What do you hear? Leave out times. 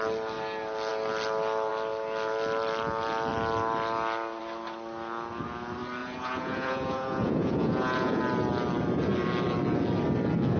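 Radio-controlled Pitts biplane's model-aircraft engine and propeller droning in flight.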